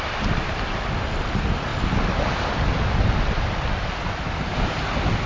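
Small waves washing in over a shallow sandy beach, with wind buffeting the microphone in a low rumble.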